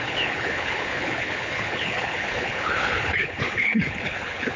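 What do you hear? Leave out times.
Steady rush of flowing river water.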